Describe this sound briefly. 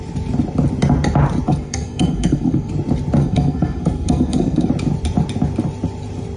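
Small wire whisk beating a wet oat-and-milk mixture in a ceramic bowl, its wires clicking and scraping against the bowl in quick, irregular taps.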